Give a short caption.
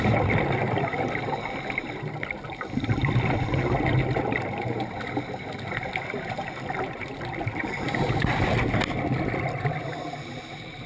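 Scuba divers breathing through their regulators underwater, heard through the camera's underwater housing.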